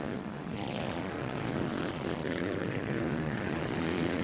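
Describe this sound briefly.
Several dirt-bike engines racing together, their pitches rising and falling over one another as the bikes accelerate, back off and pass.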